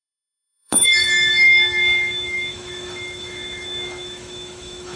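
A single bell-like ding struck about a second in, out of silence. Its higher tones fade within a second or two, while one lower tone keeps ringing faintly.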